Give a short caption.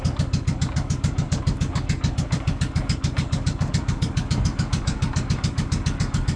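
Outrigger fishing boat's engine running steadily under way, with a fast, even exhaust beat.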